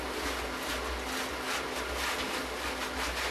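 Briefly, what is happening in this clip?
A large aluminium pot of rice water boiling on the stove, a steady low rumble, with irregular clinks and scrapes of a metal slotted spoon as it scoops half-cooked rice out.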